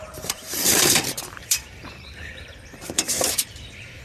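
Handling noise and footsteps scuffing on loose, freshly dug dirt while a tape measure is carried: two short scraping bursts and a couple of sharp clicks, with birds chirping in the background.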